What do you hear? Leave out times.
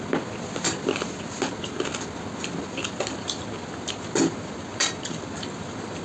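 Close eating sounds: a man chewing and smacking on a mouthful of rice and chicken curry, and his fingers mixing rice on a steel plate, heard as irregular short wet clicks and smacks.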